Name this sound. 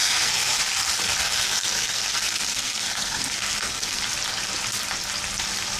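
frying onions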